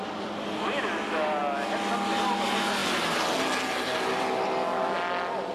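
Racing engine of a 1953 Fiat-Frua 1100, a small four-cylinder car, running hard as it passes on the track. Its pitch rises and falls, and it is loudest in the middle of the pass.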